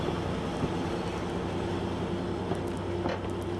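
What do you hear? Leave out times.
TU6A narrow-gauge diesel locomotive hauling a train of flatcars past, its diesel engine running steadily.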